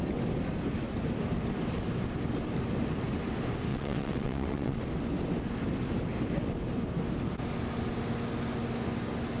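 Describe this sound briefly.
Steady low rumble and hum of an engine running at idle, mixed with wind noise on the microphone.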